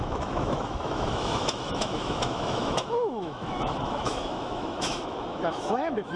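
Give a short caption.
Wooden roller coaster train running over its track: a continuous loud rumble and rattle with heavy wind rush on the microphone. Riders' voices come through.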